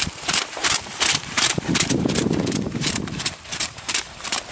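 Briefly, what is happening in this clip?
Welsh pony trotting on wet arena footing.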